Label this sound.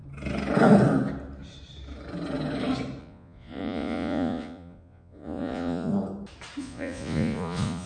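dog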